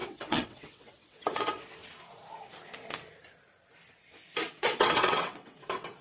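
Irregular metallic knocks and clatter from an aluminium pressure-cooker pot and lid, with a dense run of clatter about four and a half seconds in.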